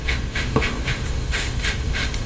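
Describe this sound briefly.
Frank Shaving double-edge safety razor cutting stubble through shaving lather.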